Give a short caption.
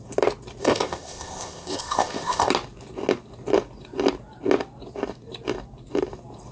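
Close-up crunching and chewing of a clay vase.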